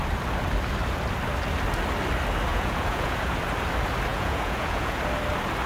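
Steady hiss of a jet of white mist spraying across a small fire.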